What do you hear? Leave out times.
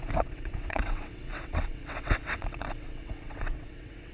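Can-Am quad bike engine running steadily as it rides over sand.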